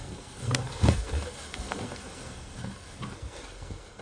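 Footsteps on a wooden floor and stairs: irregular low thumps and small knocks, with a few louder ones about a second in.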